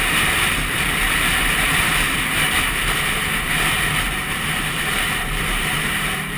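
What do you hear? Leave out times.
Vespa PX200 scooter's two-stroke single-cylinder engine running on the move, mixed with wind noise on the microphone.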